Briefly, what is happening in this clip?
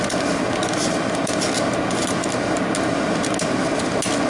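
Craft knife blade scraping a stick of orange chalk, light scratchy ticks over a steady background hum.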